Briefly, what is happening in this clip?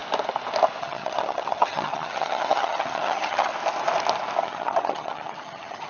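2002 Ford F150 pickup's 5.4-litre V8 truck running, a continuous vehicle noise that swells and eases.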